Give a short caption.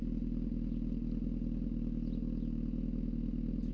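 Honda CBR1000RR inline-four engine idling steadily through an aftermarket undertail exhaust.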